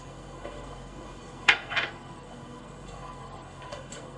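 Utensils clinking and knocking against a skillet as butter is scraped into it and pushed around with a spatula: two sharp knocks close together about one and a half seconds in, and another near the end.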